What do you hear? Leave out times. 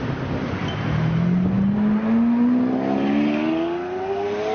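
Lamborghini Aventador SV's V12 accelerating away. After a low rumble.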